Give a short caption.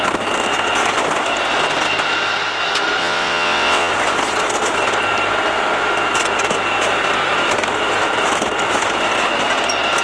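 LS compact tractor's diesel engine running steadily under load as its front-loader grapple works, with a steady high whine and scattered light cracks and clicks.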